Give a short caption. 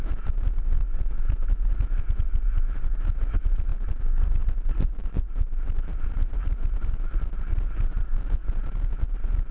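Mountain bike descending a rough dirt trail, heard from a camera on the rider: constant wind buffeting on the microphone with rapid clattering and knocks as the bike runs over bumps.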